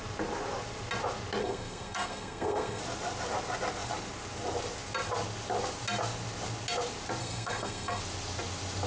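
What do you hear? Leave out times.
Food frying in a wok with a steady sizzle, while a wooden spatula stirs it and clicks and taps against the pan.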